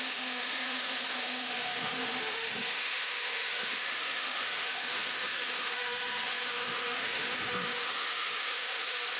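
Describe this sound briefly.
Traxxas Aton quadcopter's motors and propellers whining in flight.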